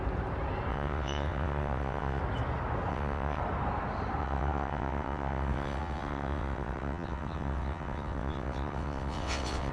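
Steady outdoor street noise: traffic from a nearby road and car park, with a low rumble of wind on the microphone and a few faint clicks.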